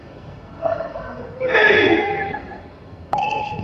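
Short vocal shouts during a pencak silat bout as the fighters grapple in a clinch: a brief cry about a second in, a louder shout falling in pitch around two seconds, then a sharp knock followed by another short cry near the end.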